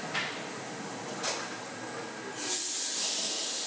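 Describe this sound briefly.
Paris Métro train running along a station platform.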